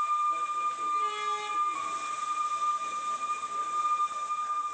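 Vintage steam locomotive's whistle blowing one long, steady high note over a hiss of steam as the engine draws in. About a second in, a second, lower tone sounds briefly alongside it.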